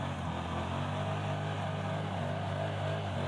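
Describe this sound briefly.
ATV engine running steadily under load while it drives through deep mud, the rider working to get the bogged-down quad out.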